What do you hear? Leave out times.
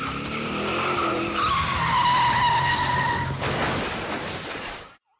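Vehicle tyres screeching in a long skid over an engine revving higher, the squeal sliding slightly down in pitch.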